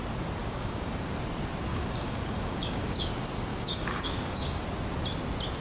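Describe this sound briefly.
Small songbirds singing.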